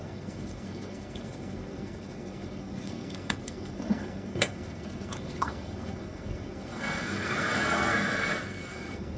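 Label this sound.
kitchen tap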